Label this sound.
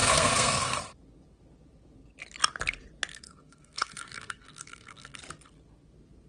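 caramel sizzling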